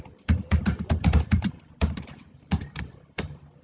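Typing on a computer keyboard while writing C code: a quick run of keystrokes about half a second in, then a few separate key presses.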